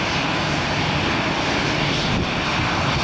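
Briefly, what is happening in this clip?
Airbus A320-family airliner's twin jet engines running steadily at ground idle during pushback: a constant whine over a low rumble.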